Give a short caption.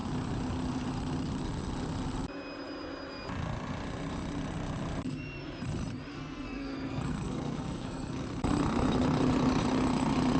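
Hilti TE 800-AVR electric demolition hammer chiselling continuously into a very hard concrete floor under bathroom tiles.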